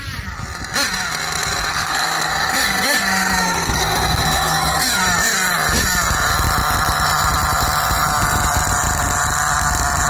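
Small nitro glow-fuel engine of a Tekno MT410 monster truck converted to nitro, running with a few quick throttle blips as the truck comes in, then settling to a steady idle for the second half.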